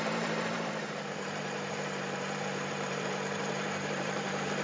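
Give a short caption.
Metal lathe running steadily, turning a CV joint's splined shaft against a tool bit.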